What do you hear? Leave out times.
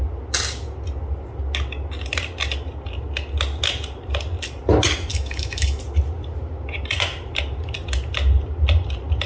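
Small screwdriver backing screws out of a plastic soap-dispenser housing, with the plastic parts being handled: scattered clicks, scrapes and light knocks, and a few sharper clacks, over a low steady hum.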